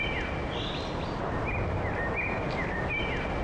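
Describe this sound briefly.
Outdoor ambience with small birds calling: a series of short chirps and quick falling notes, repeated in little groups, over a steady low background rush.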